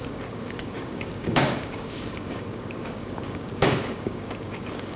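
A person quietly chewing a mouthful of dessert with crunchy caramelised pecans and biscuit base, with faint small clicks and two short, louder swishes about a second and a half and about four seconds in.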